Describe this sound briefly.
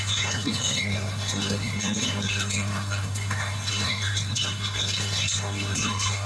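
The Pigstrument, a frame of hanging metal chimes that pigs play, clinking and ringing irregularly as the pigs nudge it, over a steady low hum. Pig grunts come now and then.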